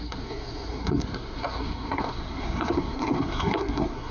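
Irregular light clicks and knocks of a car's plastic rear light unit and bulb holder being handled during refitting, the sharpest about three and a half seconds in, over a faint steady low hum.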